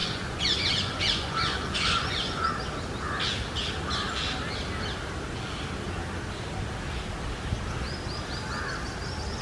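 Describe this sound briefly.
Birds calling.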